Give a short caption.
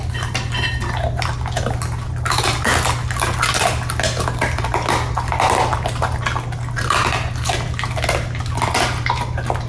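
Two husky dogs chewing and licking food off plates: irregular crunching, wet smacking and clicks of teeth and tongues against the plates.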